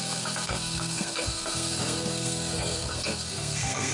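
Chopped onion and garlic sizzling in olive oil in a stainless steel pot, being sautéed until soft. A wooden spoon stirs them, scraping and tapping against the pot bottom several times.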